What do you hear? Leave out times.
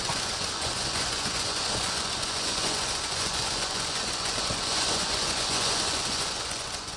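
Supreme 'Candy Box' firework fountain burning.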